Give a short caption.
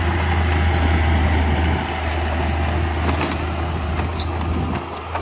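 Heavy diesel earthmoving machinery running with a steady low drone.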